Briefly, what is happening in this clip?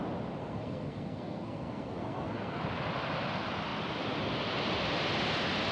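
Rough sea surf crashing against and over a concrete groyne, in two long swells of breaking waves.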